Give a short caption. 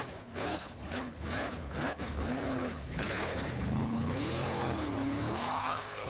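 Formula Offroad buggy's engine revving hard.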